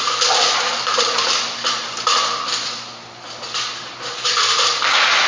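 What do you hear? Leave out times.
A chimpanzee handling a hanging hollow plastic boat buoy and the rope and paper tied to it: a string of knocks, scrapes and rustles, some ringing briefly.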